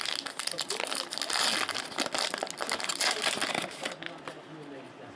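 Foil trading-card pack wrapper crinkling and crackling as hands open and handle it, a dense run of crinkles for about four seconds, loudest about one and a half seconds in, then fading.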